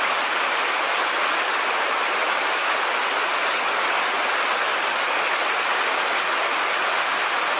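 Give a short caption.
Stream water rushing steadily over a shallow riffle, an even hiss with no breaks.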